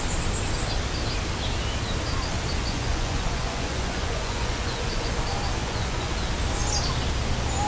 A sunny day at Kaiser 's Throne
ZOOM: H4N
Kerkira, Greece